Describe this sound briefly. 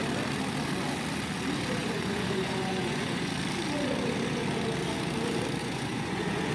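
Several small riding-lawn-mower engines on demolition-derby mowers running together, their pitch wavering up and down.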